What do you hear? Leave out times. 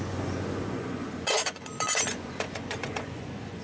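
Loose steel scrap parts (bolts, nuts, springs and a circular saw blade) clinking and clattering against each other and a rusty steel tray as they are rummaged through by hand.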